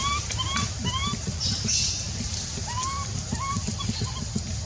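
Baby monkey calling in a series of short, rising squeaks: several quick ones in the first second, then two more spaced out about three seconds in. A few faint clicks can be heard among them.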